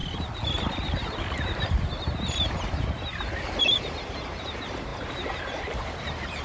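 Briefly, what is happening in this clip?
Shorebirds giving many short chirping calls over small waves lapping on a sand bar.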